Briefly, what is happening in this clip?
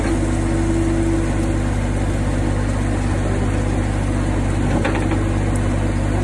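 Mini excavator's diesel engine running steadily as it digs, with a few sharp clanks scattered through as the steel bucket works the soil and rocks.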